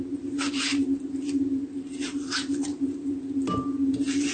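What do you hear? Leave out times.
Kitchen knife cutting honeydew melon into cubes in the hand: several short, soft slicing and scraping sounds, over a steady low hum.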